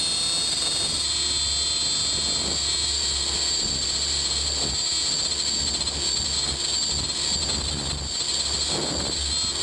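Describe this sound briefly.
Electric 90-size RC helicopter in flight, heard from a camera on its tail boom. The electric motor and rotors give a steady high-pitched whine that wavers slightly with changes in head speed, over a low rumble of rotor wash and wind that comes and goes.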